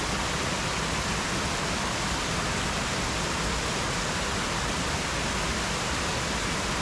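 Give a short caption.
River water rushing over a small waterfall or cascade: a steady, unbroken rush with no breaks or changes.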